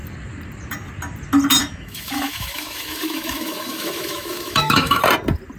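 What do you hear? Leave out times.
Water poured from a glass jug into a samovar's water chamber, splashing around the metal chimney pipe.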